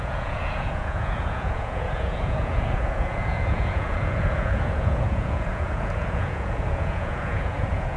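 Steady jet aircraft noise on an airport apron: a continuous rush with a deep rumble underneath and a faint high whine for a second or so in the middle.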